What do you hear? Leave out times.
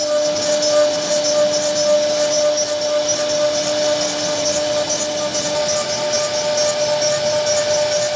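CNC router spindle running at a steady high whine while its carving bit cuts into a wooden door panel, with a continuous hissing cutting noise over the tone.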